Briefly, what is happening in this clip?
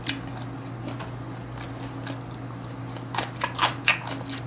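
A person chewing a smoked duck meal with side dishes close to the microphone.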